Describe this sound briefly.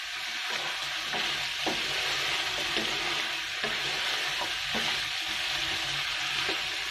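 Potato chunks, a rui fish head and spice paste sizzling steadily in hot oil in a wok while being stirred and sautéed with a wooden spatula, with scattered clicks and scrapes of the spatula against the pan.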